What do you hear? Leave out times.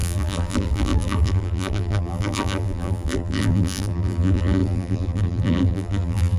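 Socket ratchet and wrench working the bolts of a propeller shaft's center bearing bracket: irregular metallic clicks and clinks of the tools on the bolts, over a steady low rumble.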